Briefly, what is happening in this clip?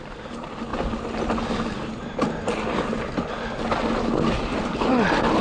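Mountain bike rolling along a dirt trail.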